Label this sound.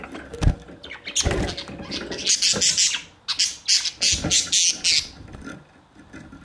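budgerigar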